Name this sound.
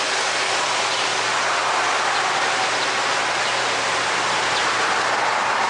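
background noise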